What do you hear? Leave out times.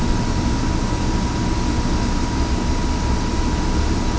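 Steady low background rumble with a faint, steady high tone running through it.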